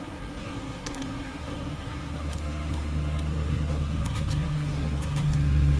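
Light computer mouse clicks, about ten scattered through, over a steady electrical hum and a low rumble that swells from about two seconds in.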